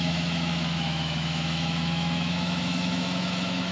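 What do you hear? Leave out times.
Kubota L4508 tractor's diesel engine running steadily, the tractor's wheels sunk deep in paddy-field mud.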